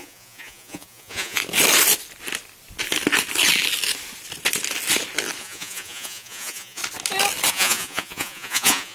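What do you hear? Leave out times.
A USPS Priority Mail envelope crinkling and rustling as it is handled and shaken, with the bagged airsoft BBs inside shifting. It comes in uneven bursts.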